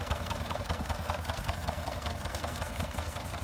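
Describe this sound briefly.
Miniature steam traction engines running, a steady, fast mechanical beat.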